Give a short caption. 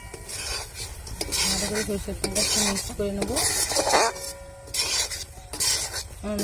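Metal spatula scraping and stirring a thick spinach, dal and potato mixture around an aluminium kadai.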